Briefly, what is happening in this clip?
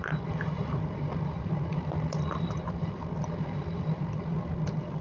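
Close-miked chewing of a crunchy snack: a continuous low chewing sound with many scattered sharp crunches and mouth clicks, picked up by a clip-on microphone.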